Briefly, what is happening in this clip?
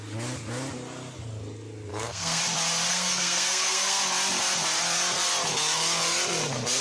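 Off-road 4x4 engine revving hard under load.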